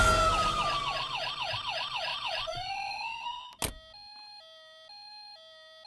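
Police siren: a long falling wail turns into a fast yelp warble about a second in, then a single sharp knock near the four-second mark. After the knock a quieter hi-lo two-tone siren switches tone about every half second.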